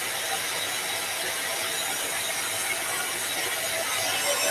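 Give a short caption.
Handheld heat gun blowing steadily.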